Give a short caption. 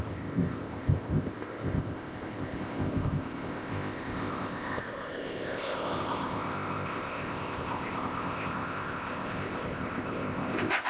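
Road traffic passing, engines and tyres running steadily.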